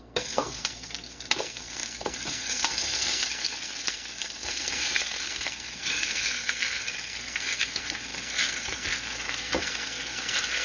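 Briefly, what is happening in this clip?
Raw whole shrimp dropping into hot oil in a stainless steel pot.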